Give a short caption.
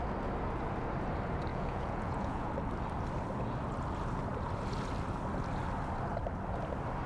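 Steady wind noise on the microphone, mixed with water washing along the hull of a moving kayak.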